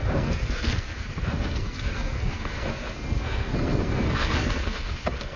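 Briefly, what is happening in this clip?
Wind buffeting the camera microphone while riding a mountain bike on dirt singletrack, mixed with tyre rumble and many short rattling clicks and knocks from the bike over the rough ground.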